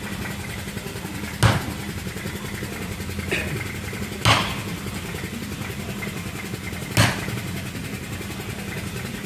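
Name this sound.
knock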